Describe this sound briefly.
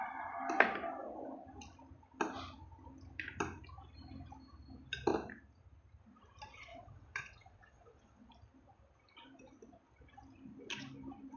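Forks clicking and scraping on a plate as spaghetti is tossed and mixed, in scattered light clicks.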